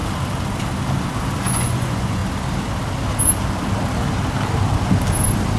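Steady low outdoor rumble under a faint hiss, with three brief high chirps spread through it.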